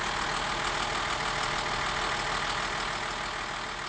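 Engine idling steadily, fading out near the end.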